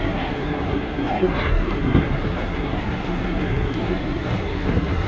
Volos, Greece - Children playing in the park
Children playing football in the park, while a little girl chases the ball screaming